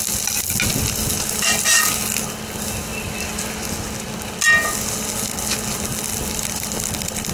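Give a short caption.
Oil sizzling in a cast-iron skillet over a charcoal fire.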